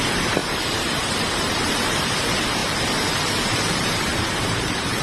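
Steady rush of storm wind and driving rain from a tropical cyclone, with one short click about half a second in.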